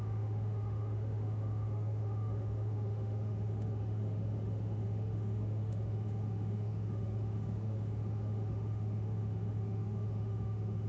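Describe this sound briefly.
Steady, loud drone of an airliner's jet engines and airflow heard from inside the passenger cabin during the climb after takeoff. It has a deep hum and a few steady higher tones, unchanging throughout.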